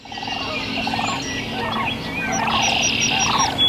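Sandhill cranes calling: a run of short rattling calls, one about every half second, fading in at the start, with fainter higher bird chirps above them.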